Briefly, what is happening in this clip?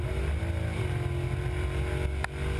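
A mud-racing truck's engine running loud with a heavy low rumble, revving up and down several times.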